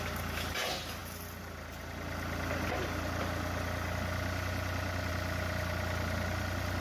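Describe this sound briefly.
Farm tractor's engine running steadily as its front loader pushes an overturned SUV.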